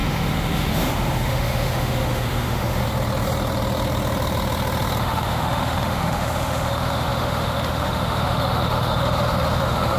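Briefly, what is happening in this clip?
2001 Cummins ISM 330, a 10.8-litre inline-six diesel, idling steadily.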